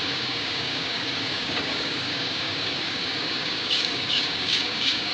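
Steady rushing noise of the forge throughout. From about three and a half seconds in, a heavy-duty wire brush scrubs scale off the hot steel hook on the anvil in quick scratching strokes, about three a second.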